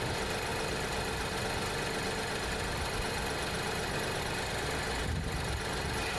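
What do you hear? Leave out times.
A machine running steadily with a loud, even rush of noise.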